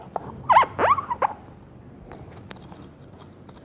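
A few short squeaky chirps, sweeping down and up, about a second in, then faint ticking and scratching of drawing strokes on a tablet touchscreen.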